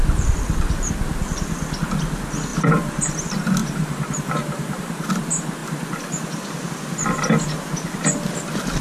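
European goldfinch feeding at a metal-mesh seed feeder: fine scratching and tapping of beak and claws on the mesh, with a sharper knock about 3 s in and another near 7.5 s. Short high bird chirps come and go throughout.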